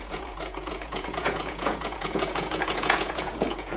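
Black Rita straight-stitch sewing machine running a seam through fabric: a fast, even run of needle-and-feed clicks.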